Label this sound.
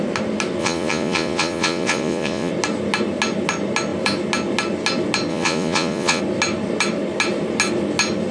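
hammer on anvil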